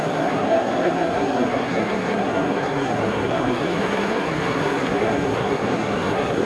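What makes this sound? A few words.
train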